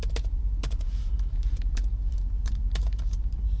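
Computer keyboard keys clicking in short, irregular keystrokes as a word is typed, over a steady, loud low hum.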